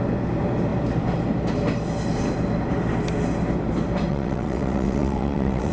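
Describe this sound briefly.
Diesel railcar running along the line, heard from inside the carriage: a steady engine drone and rumble with wheels clicking over rail joints, and a few brief high wheel squeals.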